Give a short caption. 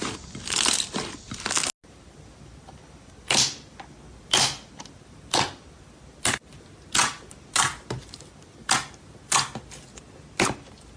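Glossy purple slime poked and pressed by fingers, making sharp clicking pops as air pockets burst.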